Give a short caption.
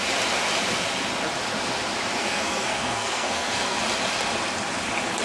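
Small sea waves washing onto a sandy shore, a steady rushing noise.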